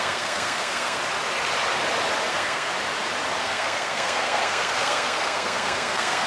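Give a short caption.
Fountain water jets splashing and rushing, a continuous even water noise with a few brief louder surges.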